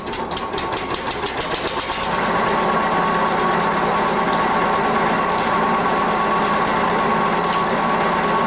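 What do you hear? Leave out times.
Single-cylinder stationary diesel engine picking up speed.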